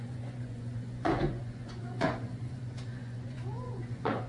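Three sharp knocks, a teppanyaki chef's tools striking the steel griddle, the first about a second in and the last near the end, over a steady low hum.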